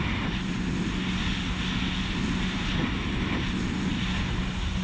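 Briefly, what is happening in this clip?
Jet ski engine running flat out at a steady high throttle, one constant drone, with wind rushing over the microphone and water spray hissing as the hull skims across the water.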